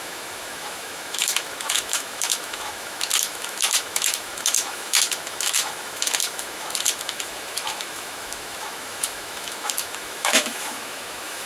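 A Pyraminx puzzle being turned by hand in quick, irregular clicking twists as it is scrambled. Near the end there is a single louder knock.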